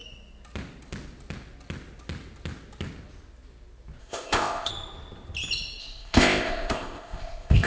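Squash ball bounced repeatedly on the court before a serve, about three light knocks a second, then the serve and rally: sharp racket hits and the ball striking the walls, with shoes squeaking on the court floor. The loudest hit comes past the middle.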